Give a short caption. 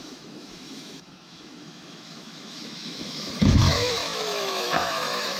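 Electric 1/8-scale RC buggy with a 2250kv brushless motor on 6S, driving on gravel: the motor's high whine rises and falls with the throttle over tyres scrabbling on loose stones.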